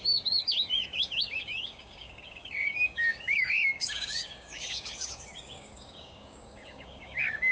I spent the night in my van in this lay-by whilst out for a 3 day recording trip. I was woken by the birds around 4am so put my mic outside on a stand and lay back whilst the birds sang. Pearl MS-8 on a stand. Sound Devices MixPre 10T